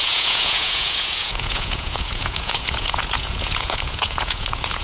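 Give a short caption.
Whole fish frying in a pan of hot oil.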